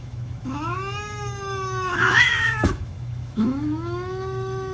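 A domestic cat yowling: two long drawn-out meows, the first starting about a second in and turning rough and loudest in its middle, the second near the end.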